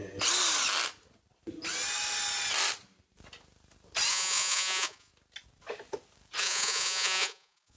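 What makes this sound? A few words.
electric screwdriver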